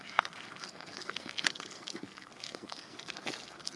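Piglets rooting in loose dirt with their snouts: a soft, steady rustle of soil with many small clicks, and one brief sharper sound about half a second in.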